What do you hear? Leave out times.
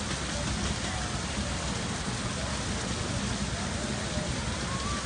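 Steady rush of a small waterfall splashing down rocks into a pool, with a few faint, short chirp-like glides over it.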